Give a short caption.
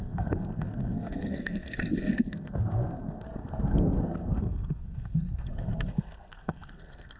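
Underwater sound through an action camera's waterproof housing: muffled, uneven low rumbling and sloshing of water moving past as the diver swims.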